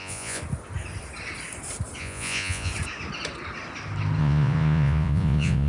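Garden birds chirping and calling. About four seconds in, a steady low engine rumble comes up and becomes the loudest sound.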